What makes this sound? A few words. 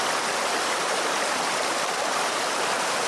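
stream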